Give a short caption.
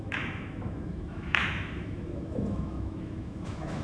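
Snooker cue and balls clicking as a shot is played.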